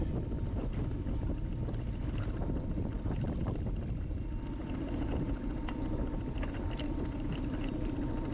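A boat's motor running steadily with a low rumble, a faint thin whine over it, and wind noise on the microphone.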